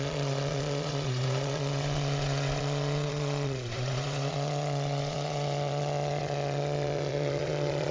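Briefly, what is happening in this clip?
The Valach 280 B4 four-cylinder boxer engine of a 50% scale Piper Clipped Wing RC model airplane running at high power through aerobatic flight.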